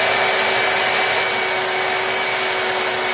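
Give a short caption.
Woodshop power tools working boards.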